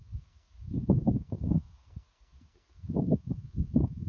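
Wind buffeting the microphone: loud, low rumbling gusts in irregular surges, easing off in the middle before picking up again near the end.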